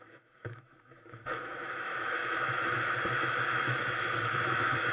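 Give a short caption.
Kayak hull sliding over snow on a downhill sled run.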